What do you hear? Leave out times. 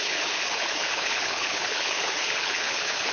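Steady bubbling and splashing of a goldfish show tank's aeration: air bubbling up from an airstone and water streams pouring into the surface.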